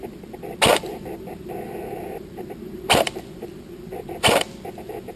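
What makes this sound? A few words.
airsoft gun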